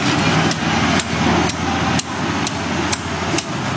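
Long knife sawing through the hard, scaly skin of a large alligator gar, with a sharp click or crunch at each stroke, about two a second.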